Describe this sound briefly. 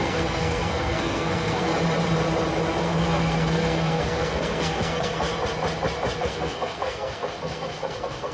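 Container freight train's loaded flat wagons running past: a steady rumble of wheels on the rails with clickety-clack over the rail joints.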